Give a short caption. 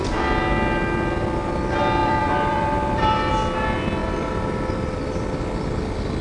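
Bells ringing.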